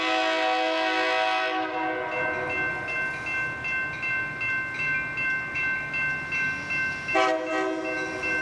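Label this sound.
train horn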